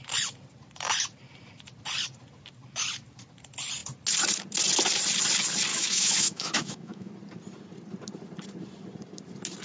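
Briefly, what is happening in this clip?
A small padauk knob being sanded by hand on a sheet of sandpaper laid flat.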